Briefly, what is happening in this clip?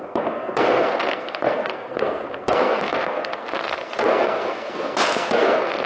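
Fireworks and firecrackers going off in a continuous barrage.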